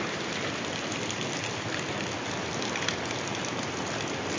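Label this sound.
rain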